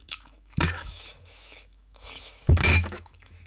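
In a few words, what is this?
chewing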